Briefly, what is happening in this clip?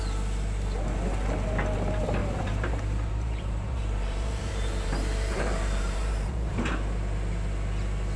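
Hydraulic excavator's diesel engine running steadily with a low drone, heard from the cab, under a hydraulic whine that rises and falls as the boom and bucket move. Occasional knocks and clanks come as the bucket scoops and spreads mud while cleaning a ditch.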